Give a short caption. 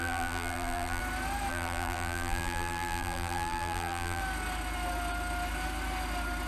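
Electric winch on a flat-fender Willys Jeep whining steadily under load, its pitch wavering slightly, over the low hum of the Jeep's idling engine.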